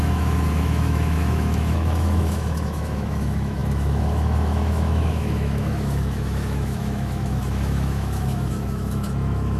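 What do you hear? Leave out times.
A motor vehicle's engine running steadily as it drives.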